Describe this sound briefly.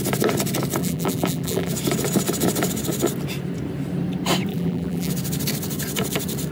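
Small wire brush scrubbing brake dust off a cast-iron brake caliper and bracket.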